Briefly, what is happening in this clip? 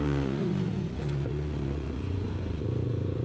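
Off-road vehicle engine running under way, revving up and down again and again as it is ridden, with some clattering over rough ground.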